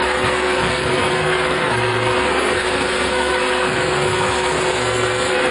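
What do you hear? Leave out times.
Metal spinning lathe turning a large sheet-metal disc while a long hand-held spinning bar is levered against it. The result is a loud, steady rushing noise with a constant two-note hum.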